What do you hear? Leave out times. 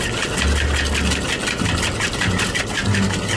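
Stainless-steel cocktail shaker shaken hard.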